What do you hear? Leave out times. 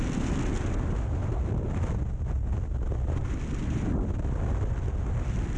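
Freefall wind rushing over a helmet-mounted camera's microphone: loud and steady.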